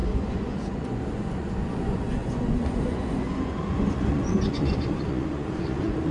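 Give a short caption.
MTR M-Train (Metro-Cammell electric multiple unit) running, heard from inside the passenger car: a steady rumble of wheels and running gear.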